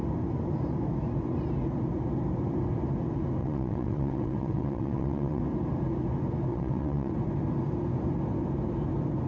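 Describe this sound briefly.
Steady cabin noise inside a Boeing 737-8 MAX during descent: a constant rush of airflow and the drone of its CFM LEAP-1B engines, with a low, even hum beneath it.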